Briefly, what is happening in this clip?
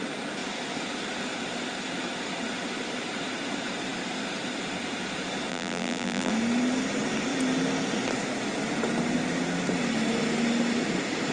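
Steady hum of engine, road and air-conditioning noise inside a moving car's cabin.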